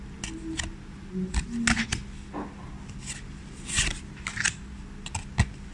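Magic: The Gathering cards handled in a stack: soft clicks and a few short swishes as cards are slid against each other and moved from front to back.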